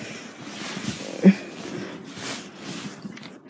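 Rustling and handling noise of fingers and bedding moving against the phone, with one short louder bump about a second in.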